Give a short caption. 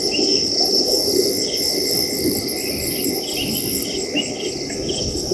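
Night chorus of crickets and other insects: several layers of fast, steady pulsed chirping, over a low steady hum.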